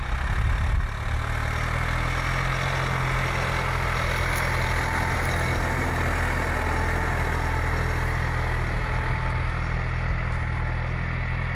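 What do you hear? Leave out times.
New Holland TT55 tractor's diesel engine running steadily under load while pulling a plough through the soil.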